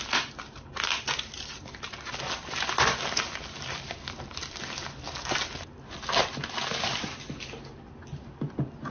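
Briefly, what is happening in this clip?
Plastic bubble-mailer packaging crinkling and rustling as it is opened by hand. The crackles come irregularly, with a few sharper, louder ones.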